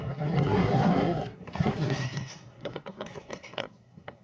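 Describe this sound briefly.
Handling noise from a camera being picked up and carried.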